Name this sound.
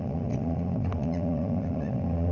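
wheel loader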